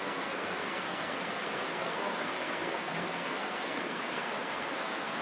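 Shallow river running over cobbles and stones: a steady rushing of water.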